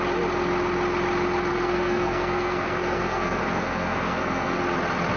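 Engine of a BMC truck-mounted crane running steadily, with a steady tone over the engine that stops about four and a half seconds in.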